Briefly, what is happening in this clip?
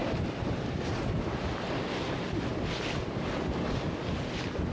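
Wind buffeting the microphone on the deck of a sailing yacht under way, over the steady rush of sea water along the hull, rising and falling in gusts.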